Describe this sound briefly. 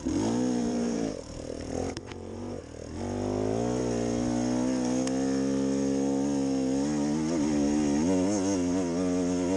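Enduro dirt bike engine under hard riding, its pitch climbing and falling again and again as the throttle is opened and shut.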